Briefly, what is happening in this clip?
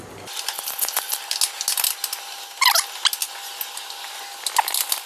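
Chef's knife cutting cooked octopus tentacles on a wooden cutting board.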